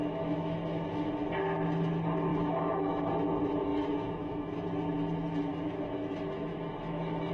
Lithuania, Ginuciai, watchtower
contact microphones on the mobile tower/watchtower
13 October 2013